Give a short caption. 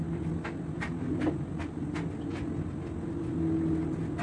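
Steady low mechanical hum with a few held tones, overlaid by faint, irregular light ticks.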